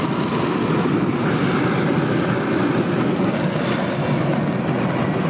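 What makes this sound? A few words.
blowtorch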